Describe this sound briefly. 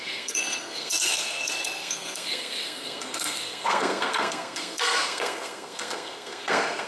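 Steel parts clanking and ringing on a steel frame and bench as a roller chain and a drill with a sprocket bracket are fitted to the chipper.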